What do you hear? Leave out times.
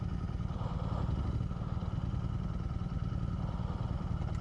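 Royal Enfield Interceptor 650's parallel-twin engine idling steadily.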